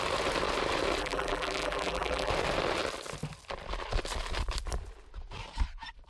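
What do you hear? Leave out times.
Gravel pouring down through a crawl-space vent into a plastic bucket.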